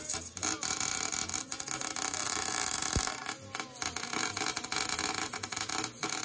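Wire-feed (MIG-type) welder arc crackling and sizzling as a bead is laid inside a BMW E36 differential, welding the gears together to lock the diff. The crackle breaks off briefly several times as the trigger is let off and restarted.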